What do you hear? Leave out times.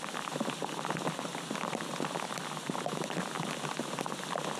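Rain falling: many individual drops ticking sharply and irregularly over a soft, steady hiss.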